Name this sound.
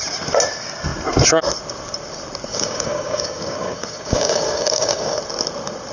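syringe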